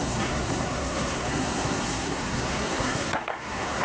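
Broccoli rabe and garlic sizzling in hot olive oil in a sauté pan, a steady frying hiss, with a sharp click about three and a half seconds in.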